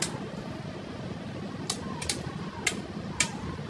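Eating utensils clicking against plates and bowls at a meal table: about six short, sharp clicks spread over a few seconds, a few with a brief ring.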